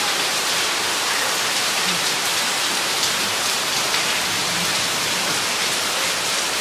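Heavy rain falling steadily onto standing water on a flooded lane: an even, unbroken hiss with faint scattered drop ticks.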